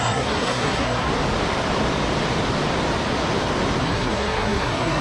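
Steady rushing of a mountain stream's water.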